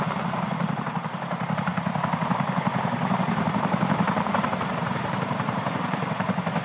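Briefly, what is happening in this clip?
CH-47 Chinook tandem-rotor helicopters hovering and lifting off: steady rotor and turbine engine noise.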